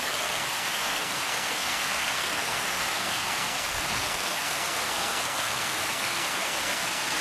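Grand Cascade fountain jets spraying and splashing into the water of their basins: a steady rushing hiss of falling water.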